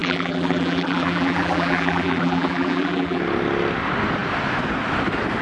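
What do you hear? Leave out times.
Jet airliner on approach passing close by: a loud, steady engine noise with whining tones that slowly fall in pitch as it goes by.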